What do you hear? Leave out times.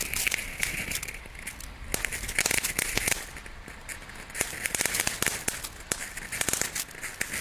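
Ground fountain firework (a Fire Cone) hissing steadily as it sprays sparks.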